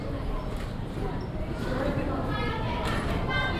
tokyo, airport, luggage belt
At the arrival zone. The sound of the luggage belt and passengers waiting for their suitcases.
international city scapes - topographic field recordings and social ambiences
8 July 2011, 18:49